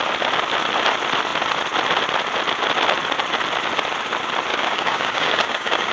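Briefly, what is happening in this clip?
Go-kart engine running hard on a track, heard close from the driver's seat as a dense, raspy buzz.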